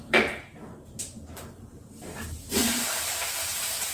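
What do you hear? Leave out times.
Panch phoron (Bengali five-spice seeds) crackling and popping in hot oil in a kadai.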